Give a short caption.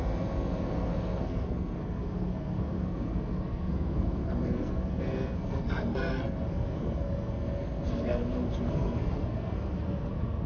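Steady low engine and road rumble inside a delivery truck's cab while driving.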